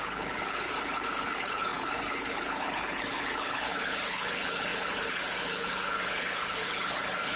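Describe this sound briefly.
Valpadana 4RM 300 articulated compact tractor's engine running steadily while the tractor drives along a rough dirt track, heard from the driver's seat.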